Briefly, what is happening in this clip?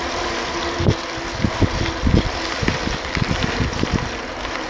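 Riding a bicycle on a paved trail: a steady rush of tyre and wind noise, with scattered knocks and rattles from bumps.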